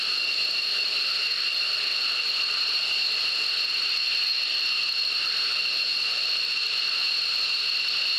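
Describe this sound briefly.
Twin-engine F-15 Eagle jet engines whining steadily at taxi power, a high two-note whine over a wide rush.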